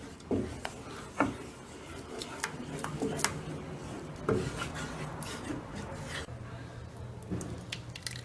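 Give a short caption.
Wooden spoon stirring a thick, creamy custard in a metal saucepan, with scattered knocks and scrapes against the pan and a wet squish.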